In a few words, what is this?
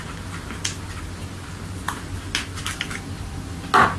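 handling noise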